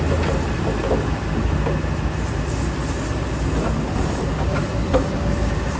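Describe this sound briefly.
Hitachi ZAXIS 210K hydraulic excavator running steadily with a low diesel engine rumble.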